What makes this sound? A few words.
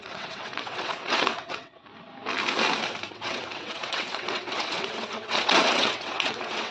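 plastic bag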